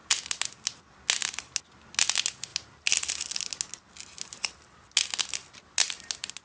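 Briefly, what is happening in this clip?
Hands squeezing and pressing crunchy slime, giving repeated crackling crunches.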